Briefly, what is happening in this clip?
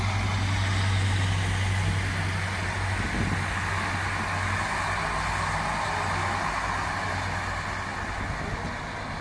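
Diesel railcar (erixx Alstom Coradia LINT) running past on the track.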